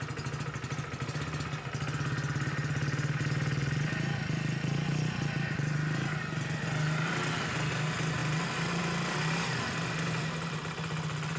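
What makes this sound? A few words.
motorcycle engine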